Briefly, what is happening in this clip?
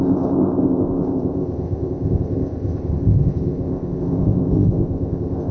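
Rolling thunder rumbling in long waves.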